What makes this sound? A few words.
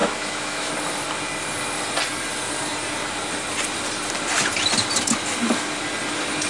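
crate handling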